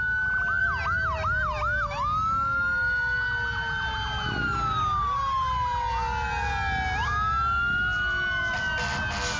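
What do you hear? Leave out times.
Several fire truck sirens sounding at once, loud and overlapping: quick rising whoops and long, slow falling wails, over the low rumble of the passing trucks' engines.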